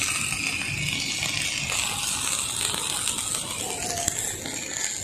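Marinated chicken pieces sizzling on a charcoal grill grate: a steady faint hiss with scattered small crackles.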